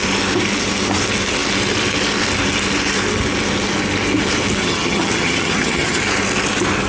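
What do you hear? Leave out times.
Sliced carrots and green peppers sizzling steadily in a non-stick frying pan with oyster sauce, over a faint steady low hum.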